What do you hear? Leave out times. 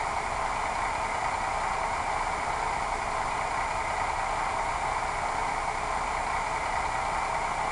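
Model train sound decoder (LokSound 3.5 with a Howes Class 153 sound project) playing a steady diesel idle through the model's small speaker, thin and mid-pitched with little bass.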